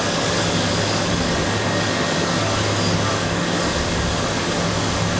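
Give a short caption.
CNC machining center milling hardened SKD61 die steel (43 HRC) with a small end mill at 8,000 rpm: a steady mechanical whine of several held tones over an even hiss.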